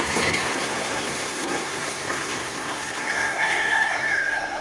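A rooster crows faintly a little past the middle, over a steady hiss of flowing floodwater.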